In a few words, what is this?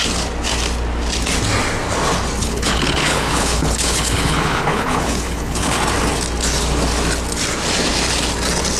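freezer frost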